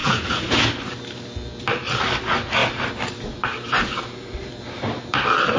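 Long knife sawing back and forth through a raw ribeye roast as it is cut into steaks: a series of uneven rasping strokes.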